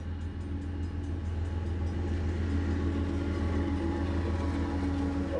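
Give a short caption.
CN ES44AC diesel locomotive drones as it approaches.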